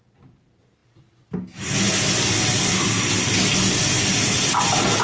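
Kitchen faucet water coming on suddenly about one and a half seconds in and running steadily into the sink, with two short brighter sounds near the end.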